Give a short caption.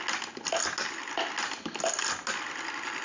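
A European rotary desk telephone's dial being dialed over a live line.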